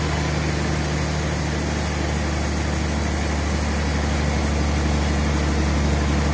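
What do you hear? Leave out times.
Band sawmill machinery running steadily with a low, even engine hum.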